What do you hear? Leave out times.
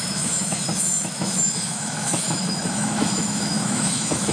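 KiHa 110-series diesel railcar set passing with its diesel engines running and a high wheel squeal over the station pointwork. The sound fades as it moves away.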